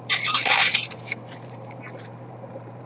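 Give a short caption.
Gloved hands handling a 3D-printed plastic pen body and a metal ballpoint refill.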